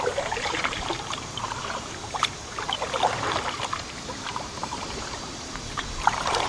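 Canoe being paddled with a double-bladed paddle: the blades dip and pull through the water on alternating sides, with a splash swelling up every few seconds.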